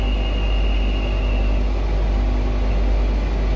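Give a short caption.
Steady low drone of a WAG9 electric locomotive's running machinery heard inside the cab.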